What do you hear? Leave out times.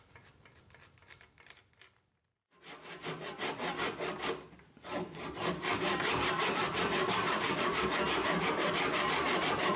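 Hand rasp scraping a rough oak branch in quick back-and-forth strokes.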